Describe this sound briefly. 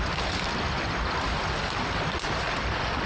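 Steady rush of flowing stream water.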